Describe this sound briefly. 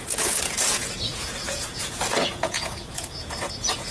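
Metal tools and engine parts clicking and knocking while a scooter engine is dismantled by hand, with rustling of a plastic parts bag.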